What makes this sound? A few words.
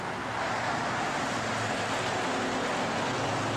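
vehicle engine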